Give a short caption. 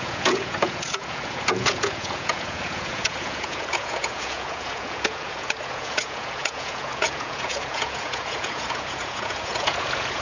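Stream water running steadily.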